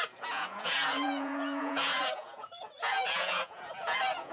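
Domestic goose honking over and over as it is held and carried by hand: a run of loud, harsh honks, with one longer call about a second in.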